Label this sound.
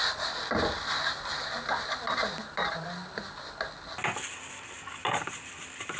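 stir-frying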